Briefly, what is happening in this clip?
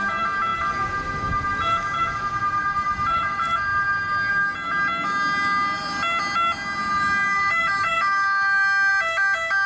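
Ambulance two-tone siren wailing, alternating steadily between a high and a low note.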